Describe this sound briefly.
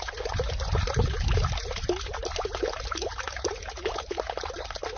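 Water falling steadily into a stone temple water basin (sugwak) with a continuous pouring, splashing sound.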